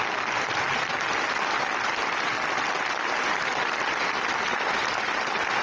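A huge crowd of tens of thousands applauding: dense, steady clapping that holds without a break.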